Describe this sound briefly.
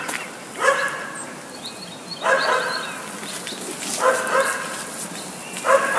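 A dog barking repeatedly, in bouts of short barks.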